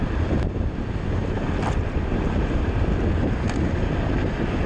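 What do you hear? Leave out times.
Wind buffeting the microphone while riding an electric bike at speed.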